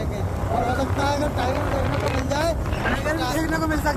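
Motorcycle riding along a paved road: a steady low rumble of wind on the microphone and running noise, with a voice talking over it from about a second in.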